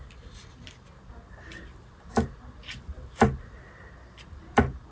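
Three sharp taps or clicks of small hard craft tools or pieces being handled and set down on a work table, about a second apart, over quiet room tone.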